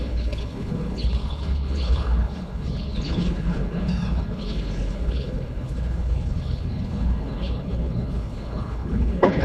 København K, København, Danemark - From here to ear
From Here to Ear, an installation by Celeste Boursier-Mougenot in Copenhagen Contemporary, recorded with Zoom H6
København K, Denmark, 15 December 2016